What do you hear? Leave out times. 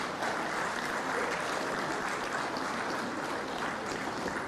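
An audience applauding steadily, the dense clapping of many hands.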